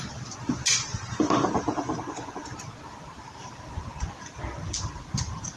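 Sharp knocks of hard objects being handled and set down on a workbench. The second knock leaves a short metallic ring that fades over about a second and a half, and lighter clicks follow near the end as wires are handled.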